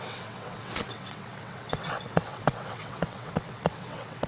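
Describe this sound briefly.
Handling noise.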